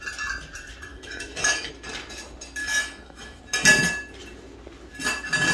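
Metal spoon clinking and rattling against a small stainless steel bowl, which rings after each hit. There are several clinks, the loudest about four seconds in and a cluster near the end.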